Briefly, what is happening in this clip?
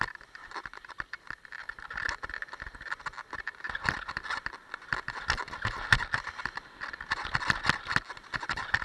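Skis sliding and scraping over hard-packed piste snow as a steady hiss, broken by many sharp clicks and knocks.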